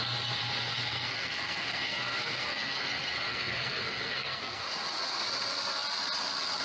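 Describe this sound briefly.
HO-scale Life-Like 0-4-0 saddle tank locomotive's small electric motor whirring as it hauls a long train of freight cars, with the wheels of the cars rattling along the track. The sound builds up as the train gets moving at part throttle.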